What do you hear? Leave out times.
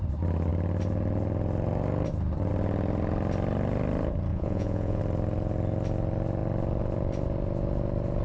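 Yamaha Bolt R-Spec's air-cooled V-twin with its aftermarket exhaust, ridden away from a stop. The engine note climbs through the gears.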